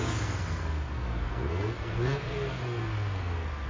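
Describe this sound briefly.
Honda Accord CL7's four-cylinder engine heard through a Honda Modulo exhaust, idling steadily.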